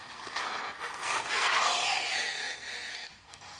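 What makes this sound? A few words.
RC car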